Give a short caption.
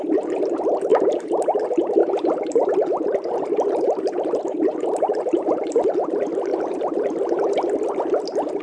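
Air bubbles streaming up through aquarium water: a steady, dense bubbling with many small pops.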